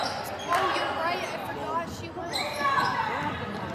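A basketball bouncing on a hardwood gym floor during play, with voices calling out over it in the gym.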